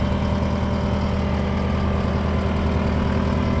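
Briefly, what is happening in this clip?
Diesel engine of a 2013 Volvo MC110C skid steer loader running steadily.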